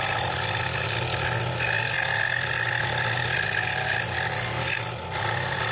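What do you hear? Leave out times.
Scroll saw running steadily, its fine blade cutting an internal cut through two stacked layers of wood.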